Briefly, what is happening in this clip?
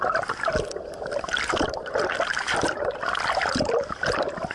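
Churning water at the foot of a waterfall, heard through an action camera held under the surface of the plunge pool: a dense, constantly fluctuating rush of bubbling water.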